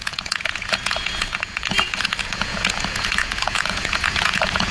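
Raindrops striking the GoPro's waterproof housing as rapid, irregular crackling ticks, over a low rumble underneath.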